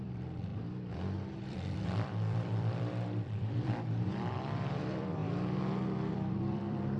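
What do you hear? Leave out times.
Several demolition derby cars' engines revving hard at once, their pitches rising and falling over one another as the cars drive and ram, with now and then a sharp bang of cars hitting.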